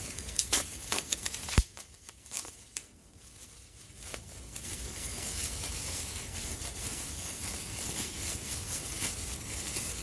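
Plastic bubble wrap being handled and pulled open, crinkling and crackling, with one sharp snap a little over one and a half seconds in, then a softer steady rustle.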